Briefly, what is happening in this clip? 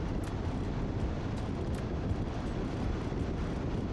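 Steady wind rush on the microphone over the road noise of a motorcycle riding fast through a road tunnel.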